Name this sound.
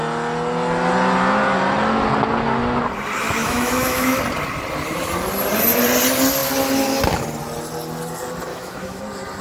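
car engine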